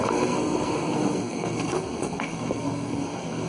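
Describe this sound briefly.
Go-kart driven by two hoverboard brushless hub motors rolling over concrete: a steady hum and tyre noise, with a few sharp clicks and rattles from the frame.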